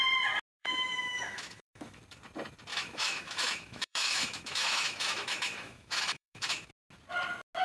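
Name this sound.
rooster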